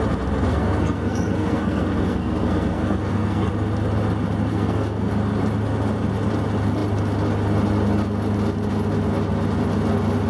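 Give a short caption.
Plymouth switcher locomotive's engine running steadily as the train rolls slowly along the track.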